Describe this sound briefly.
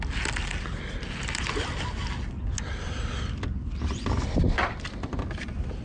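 Handling noise from a fishing rod and reel: scattered clicks and rustling over a steady low rumble.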